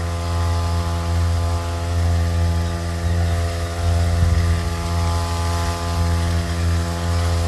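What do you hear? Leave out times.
Motorized backpack crop sprayer's small engine running steadily at a constant speed, gradually growing louder as the sprayer comes closer.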